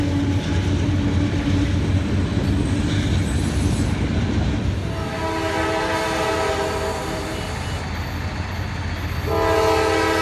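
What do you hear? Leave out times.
Diesel freight locomotive horn sounding two long blasts, a short one and a long one, the standard grade-crossing signal, over the steady low rumble of the train.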